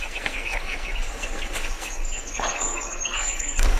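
Small birds chirping, many short calls, with a thin, very high whistle held through the middle. About three and a half seconds in, loud rubbing and bumping as jacket fabric brushes the microphone.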